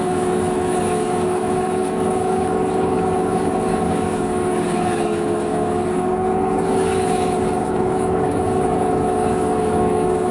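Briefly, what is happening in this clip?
Energreen ILF S1500 self-propelled boom mower running steadily under load, its engine and drive holding a constant hum while the boom-mounted mowing head shreds reeds and dry grass.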